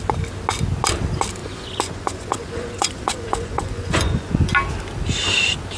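Cleaver splitting and trimming thin bamboo strips: a quiet run of sharp cracks and taps, a few per second, with a brief scraping rasp near the end.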